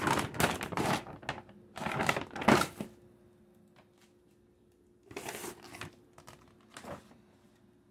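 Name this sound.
plastic bag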